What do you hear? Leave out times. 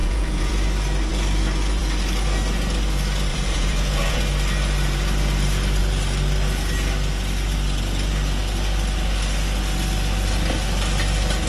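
Caterpillar 289D3 compact track loader running steadily: a constant mechanical machine noise over a strong low engine hum.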